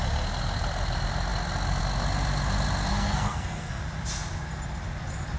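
Diesel engine of a 1979 cab-over Peterbilt semi running hard under load, pulling the sled. About three and a half seconds in the engine drops back, and a short air hiss follows.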